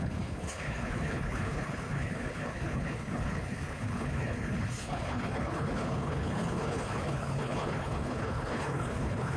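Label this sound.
pressure washer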